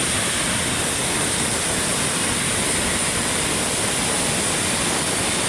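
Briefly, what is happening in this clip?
Jet dragster's turbine engine running steadily: a loud, even rush with a thin high whine on top.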